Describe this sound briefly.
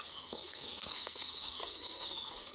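Insects chirping: high, pulsing trills repeating over and over, several at once. A few faint clicks from eating by hand come through close by.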